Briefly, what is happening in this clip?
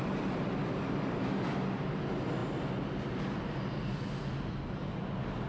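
New York City subway train running between stations, heard from on board.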